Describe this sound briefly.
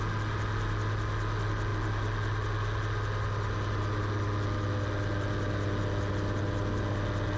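Rotax 582 two-stroke twin engine of a float-equipped gyroplane running steadily at high power, driving its pusher propeller through a water takeoff and climb-out.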